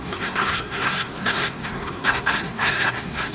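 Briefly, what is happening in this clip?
Felt-tip marker writing on graph paper: a string of short scratchy strokes as words are written out, with brief pauses between letters.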